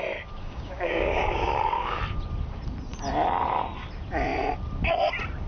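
A man's voice making short wordless vocal sounds, five or six bursts from under a second to about a second long.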